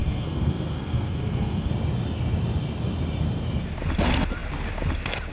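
Steady high-pitched insect chorus, with two brief sharp noises in the last couple of seconds.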